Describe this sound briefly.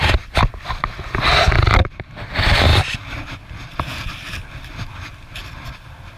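A small plastic snow shovel scraping and crunching through packed snow.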